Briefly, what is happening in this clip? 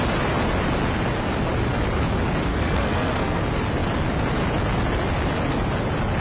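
Steady, loud engine and wind noise of an aircraft in flight, an even rushing din with no changes in pitch.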